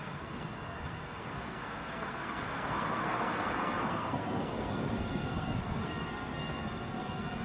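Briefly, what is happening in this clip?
Alstom Citadis 402 tram passing slowly, a low rumble of wheels on rail under a steady high whine of several tones.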